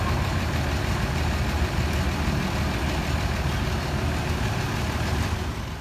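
Intercity coach's diesel engine idling steadily with a low rumble, dropping out for a moment near the end.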